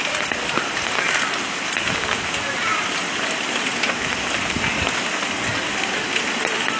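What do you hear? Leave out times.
Steady rain with irregular sharp taps of drops striking a nearby hard surface.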